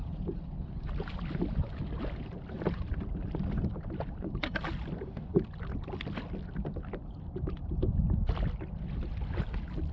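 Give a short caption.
Water splashing and lapping at a kayak's side as a fish is netted with a long-handled landing net, over a steady low rumble of wind on the microphone. Many short clicks and knocks.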